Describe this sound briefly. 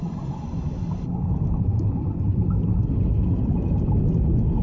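Muffled underwater rumble of a scuba diver breathing slowly through a regulator.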